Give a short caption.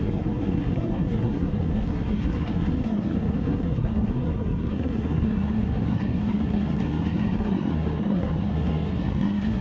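Harley-Davidson trike's V-twin engine running at a steady pitch.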